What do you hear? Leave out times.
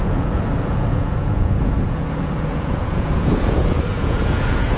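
Road traffic at an intersection.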